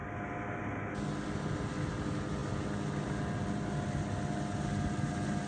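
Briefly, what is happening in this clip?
8 HP Yamaha two-stroke outboard running steadily at about half throttle, pushing a small skiff along.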